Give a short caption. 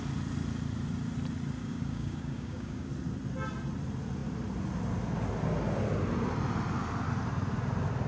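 Steady road traffic noise of motor vehicles, swelling and fading as they pass, over a low engine hum.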